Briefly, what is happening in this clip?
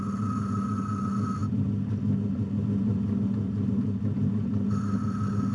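A 100-year-old metal lathe running while boring out a spinning workpiece: a steady motor hum with a high whine that comes and goes in stretches.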